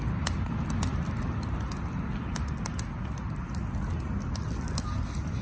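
Wood fire of sticks and twigs burning in a metal fire pit, crackling with irregular sharp pops over a steady low rumble.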